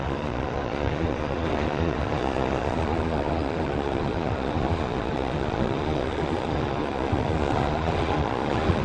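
Interior of an R142 subway car running at speed through a tunnel: a steady, loud rumble of wheels on rails with no let-up.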